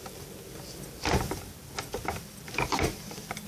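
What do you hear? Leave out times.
Handling noise: hands rubbing and gathering a doll's hair and stretching a hair tie around it, with irregular small clicks and rustles and a few sharper knocks.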